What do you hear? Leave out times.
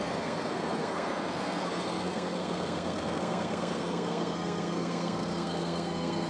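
Radio-controlled model trucks running: a steady mechanical drone with a high whine from the motors and gearing, changing abruptly a few times.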